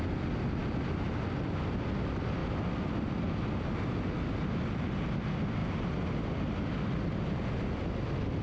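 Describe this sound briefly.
Heavy, steady wind noise on the microphone of a camera mounted on a moving BMW R1200GS Adventure motorcycle, largely burying the bike's running boxer-twin engine.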